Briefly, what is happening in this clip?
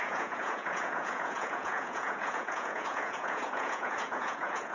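Audience applauding.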